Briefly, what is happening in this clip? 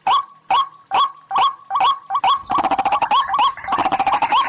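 White-breasted waterhen calling.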